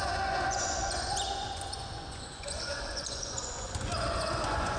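A basketball being dribbled on a gym floor, a run of repeated bounces, with short high squeaks of sneakers as players run and cut on the court.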